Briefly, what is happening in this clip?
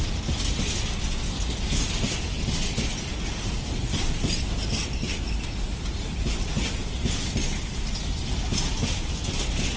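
Covered goods wagons of a long freight train rolling past at close range, with a steady low rumble and dense, irregular rattling and clattering from the wheels and wagon bodies.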